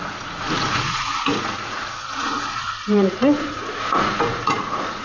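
Chicken and potato curry sizzling in a metal kadai as a metal spatula stirs it. The spatula scrapes and clinks against the pan a few times, most sharply a little past halfway.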